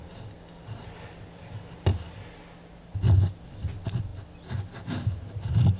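Hand-worked homemade magnet motor rig: a sharp click about one and a half seconds in, then several irregular knocks and rubs as the magnet is pushed toward the rotor and pulled away, over a steady low hum.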